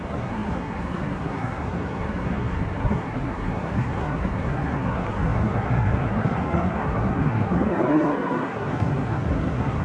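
Jet engine noise from an Airbus A350's Rolls-Royce Trent XWB engines as the airliner touches down and rolls out on the runway, with wind buffeting the microphone. The steady rush grows a little louder past the middle.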